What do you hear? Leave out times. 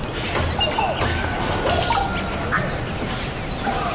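Outdoor nature ambience: assorted birds calling, with short chirps, quick falling whistles and a few longer held notes scattered throughout, over a steady high-pitched hiss.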